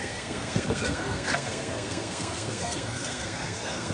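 A car engine running steadily with a low rumble, with brief voices nearby in the first second.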